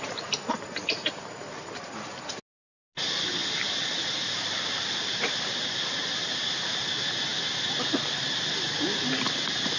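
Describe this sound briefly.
Outdoor forest ambience dominated by a steady high-pitched insect drone.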